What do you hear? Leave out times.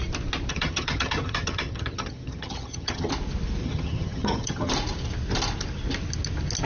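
Irregular metallic clicks and ticks from a truck's hand-operated cab-tilt hydraulic pump being worked with a steel lever bar. The mechanic finds air has got into the pump.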